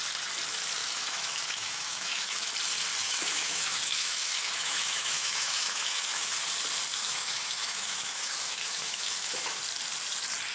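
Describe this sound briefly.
Snakehead (shol) fish steaks sizzling steadily in hot mustard oil in a kadai, with a metal spatula scraping the pan now and then as the pieces are turned.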